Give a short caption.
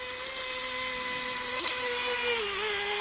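Electric motor of an RC speedboat whining steadily as the boat runs laps on a 2S LiPo at about 60% throttle.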